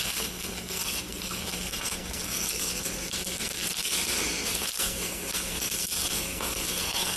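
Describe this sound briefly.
Plastic bubble wrap and packing paper crinkling and crackling as drinking horns are unwrapped by hand, in irregular bursts of rustling with sharp crackles.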